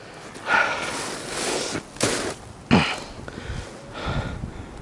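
A man breathing hard and out of breath: several loud, hissy breaths and sniffs, the first starting about half a second in, then shorter ones every second or so.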